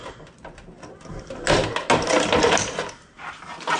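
Cable connectors being worked loose with pliers and pulled off a solar inverter's circuit board: irregular plastic and metal clicks and rattles, busiest and loudest in the middle.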